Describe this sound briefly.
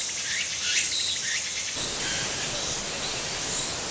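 Summer forest ambience.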